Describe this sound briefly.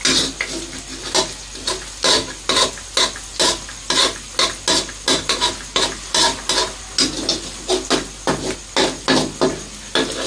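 Two plastic spatulas scraping and tapping against a nonstick wok as an egg omelette with chopped vegetables is pushed and shaped, in quick irregular strokes, over faint sizzling.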